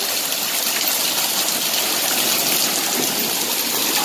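Small hail falling steadily onto a hard floor and a rubber door mat: an even hiss of many tiny hits.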